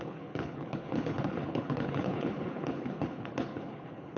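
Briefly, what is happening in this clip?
Aerial fireworks shells bursting, many sharp bangs in quick succession over a continuous crackle.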